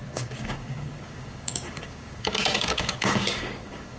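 Computer keyboard typing: a few scattered keystrokes, then a quick run of keystrokes about two and a half seconds in.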